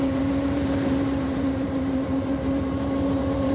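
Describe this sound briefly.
Vacuum cleaner running steadily, a constant hum with a rushing noise that holds the same pitch throughout.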